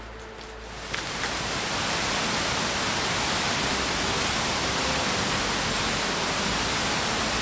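Mountain torrent and waterfall rushing below a suspension bridge: a loud, steady roar of white water that swells in about half a second in.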